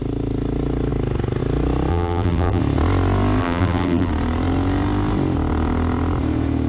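Honda XR650L's single-cylinder four-stroke engine running through a Big Gun EVO R slip-on exhaust while the bike is ridden on the road. The engine note dips and climbs a few times around the middle and otherwise holds steady.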